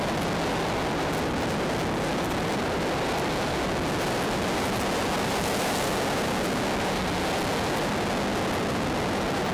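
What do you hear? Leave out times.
Motorcycle engine running under way through a series of bends. Its note falls and rises again several times as the rider slows for corners and accelerates out. Underneath it is a loud, steady rush of wind noise.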